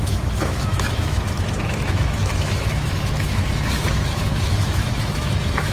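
A wooden spatula stirring and scraping chunks of food in a frying pan on a portable gas stove, with a few light knocks against the pan, over a steady low rumble.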